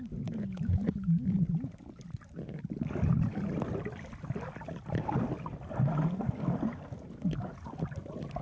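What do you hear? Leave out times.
Muffled underwater sound from a submerged camera: a low, wavering rumble of moving water and bubbles as a swimmer moves close by, with scattered sharp clicks.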